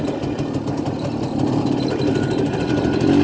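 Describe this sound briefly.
1967 Pannonia P10's 250 cc two-stroke single-cylinder engine running as the bike rides along, its note shifting up and down a few times with the throttle.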